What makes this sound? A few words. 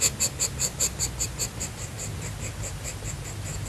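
pencil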